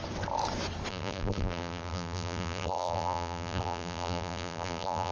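A basset hound working an orange rubber treat-puzzle toy on carpet: scattered knocks and crunchy, chewing-like sounds, the loudest a pair of knocks about a second in.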